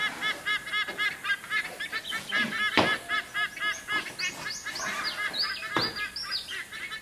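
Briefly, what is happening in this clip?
Farmyard fowl calling.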